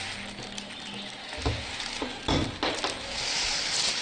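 A few light knocks and clicks from hands handling a plastic bag of food and things on a kitchen counter, the sharpest about halfway through, over low room noise.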